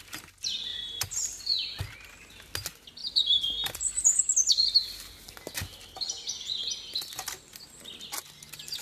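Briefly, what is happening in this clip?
Small birds chirping and whistling repeatedly over the crackle and snap of dry brush and twigs. Irregular sharp knocks and snaps come as a branch is trimmed with a hatchet.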